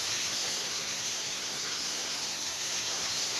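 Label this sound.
rain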